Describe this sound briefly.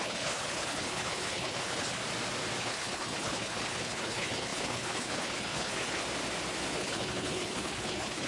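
Steady rushing roar of a large waterfall.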